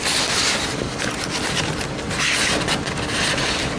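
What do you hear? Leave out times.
Papers and photographs being handled and shuffled: dry rustling and sliding in several stretches.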